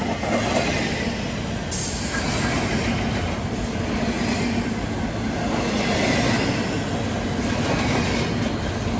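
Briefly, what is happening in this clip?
Intermodal freight cars rolling past close by, steel wheels clacking over the rail joints in a steady, loud rumble, with occasional brief wheel squeals.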